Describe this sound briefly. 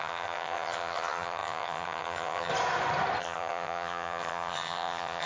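Basketball game sound in a large gym hall: a basketball bouncing on the hardwood court and short, sharp high squeaks of sneakers, over a steady murmur of voices.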